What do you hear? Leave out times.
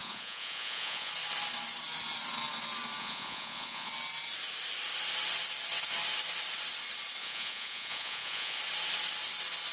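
Handheld angle grinder with a thin cutoff wheel cutting steel, the disc running against the metal with a high, hissing grind and a few brief breaks.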